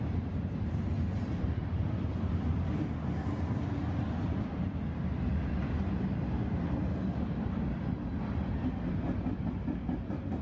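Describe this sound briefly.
Freight train's container-loaded flatcars rolling past, a loud steady rumble of steel wheels on the rails with repeated clicks as the wheels pass.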